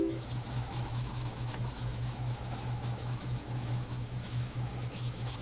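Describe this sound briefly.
Pencil scratching across sketchbook paper in a run of short and longer strokes as a face is sketched, over a steady low hum.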